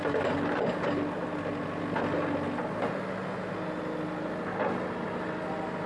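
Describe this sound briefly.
JCB backhoe loader's diesel engine running steadily while it digs, with scattered sharp clanks and knocks as the backhoe bucket strikes and scrapes rocks.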